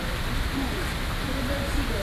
Towards railway platforms, Sony PCM D50 + Soundman OKM II
新北市 (New Taipei City), 中華民國, 20 June 2012